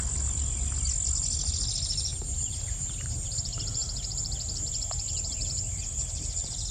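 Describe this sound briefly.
Insects chirping in fast pulsed trills over a steady high-pitched insect drone, with a low rumble underneath.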